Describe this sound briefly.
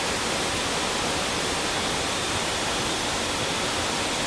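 Steady hissing rush of firefighting inside a diesel-fuelled engine-room fire trainer: fire-hose water spray and burning fuel, continuous and unchanging.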